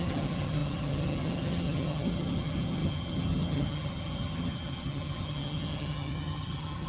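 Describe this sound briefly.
A 6.7-litre Cummins six-cylinder diesel engine running steadily.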